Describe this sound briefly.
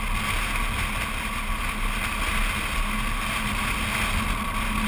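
BMW Z4 Coupé driving on an open road, heard from a camera mounted outside on the car: steady wind rush and road noise with a steady hum underneath.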